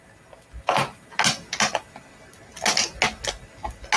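A small cardboard product box being handled and opened: a handful of sharp crackles and taps, unevenly spaced, like paperboard flaps and packaging being worked by hand.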